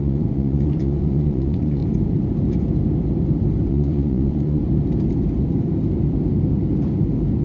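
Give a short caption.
Steady low rumble of an airliner cabin in flight: engine and airflow noise heard from inside the cabin, unchanging throughout.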